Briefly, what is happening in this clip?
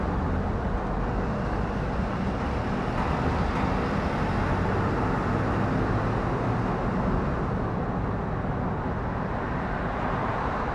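Road traffic noise.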